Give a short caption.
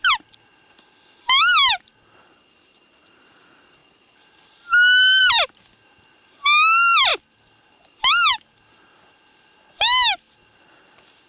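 Roe deer fiep calls, most likely blown on a hunter's roe call to imitate a doe in the rut.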